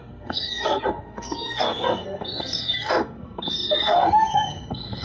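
Young birds with fluffy yellow heads calling in a repeated harsh screech, about one call a second, each sweeping down from high to low pitch: the begging calls of chicks gaping for food.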